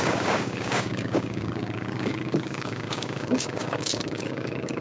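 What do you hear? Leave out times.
A small engine running steadily, with the rustle and clatter of a tent groundsheet and tent poles being handled over it.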